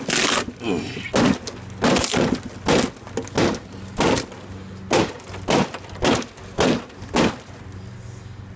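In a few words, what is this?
hammer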